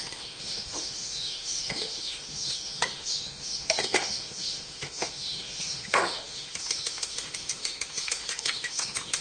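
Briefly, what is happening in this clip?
A fork beating eggs, milk and cinnamon in a bowl.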